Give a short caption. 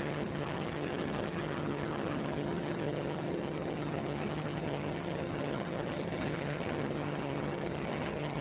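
Aircraft engines running steadily: a loud, continuous drone with several held tones over a haze of engine noise.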